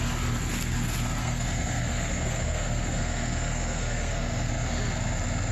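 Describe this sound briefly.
Steady outdoor background: a low hum under an even faint hiss, with no distinct event standing out.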